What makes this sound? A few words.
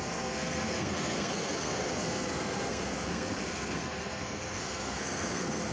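ocean waves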